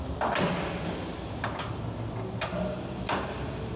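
Sharp metallic clicks and knocks from the parts of a multi-lane liquid packing machine being handled, about five at uneven spacing, the loudest about half a second in, over a steady low hum.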